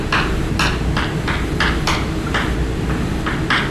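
Chalk writing on a blackboard: a quick, irregular series of short scratching taps, about three strokes a second, as letters are written.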